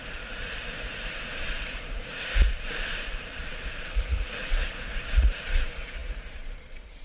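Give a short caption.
Wind rushing over a helmet-mounted camera microphone and tyres rolling over a dirt trail during a fast mountain-bike descent.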